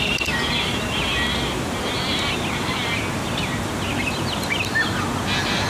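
Many birds calling in short chirps over a steady low outdoor rumble, with two sharp clicks about half a second in.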